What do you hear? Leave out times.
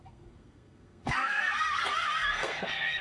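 An online prize wheel ticking as it spins.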